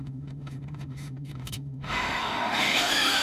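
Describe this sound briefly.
Electric rotary polisher running with a steady whine as it buffs a plexiglass panel.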